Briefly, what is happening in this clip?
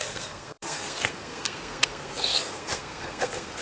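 Close-up eating sounds from chewing grilled pig intestine: frequent sharp wet lip smacks and clicks.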